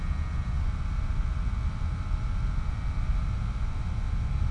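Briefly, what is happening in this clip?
Skyhunter FPV plane's electric pusher motor and propeller running steadily under cruise power, several steady tones over a heavy low rumble of wind on the onboard microphone.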